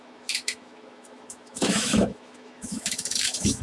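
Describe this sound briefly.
Cardboard shipping box being opened by hand: flaps scraping and rustling, with bubble-wrap packing crinkling, in short irregular bursts.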